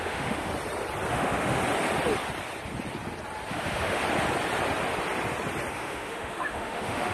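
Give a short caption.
Small waves breaking and washing up the shore.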